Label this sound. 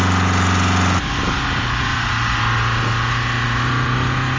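tractor engine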